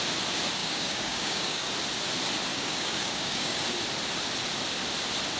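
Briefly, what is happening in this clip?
Steady rush of river water pouring over a weir and churning in the white water below, the river running high after heavy rain.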